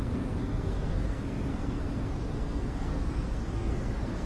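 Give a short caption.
Outdoor background sound.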